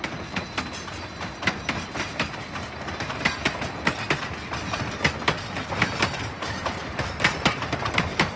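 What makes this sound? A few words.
train wheels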